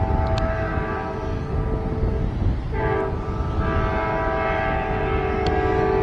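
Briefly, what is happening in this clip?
Diesel locomotive air horn sounding a steady multi-note chord in long blasts.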